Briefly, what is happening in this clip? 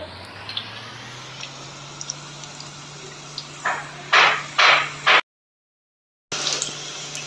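Samosas deep-frying in a pan of hot oil, sizzling with many small crackles and pops.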